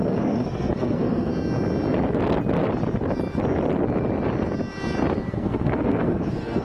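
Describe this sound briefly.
A marching band and its front-ensemble percussion playing on the field, largely covered by wind buffeting the microphone.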